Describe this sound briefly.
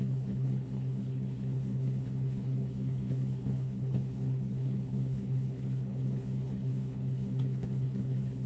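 The twin six-cylinder Continental piston engines and propellers of a Cessna 310R, heard from inside the cockpit in flight.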